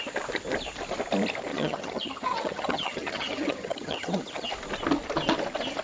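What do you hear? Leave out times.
Pigs eating at a trough with a constant chewing and slurping, with chickens clucking and chicks peeping among them.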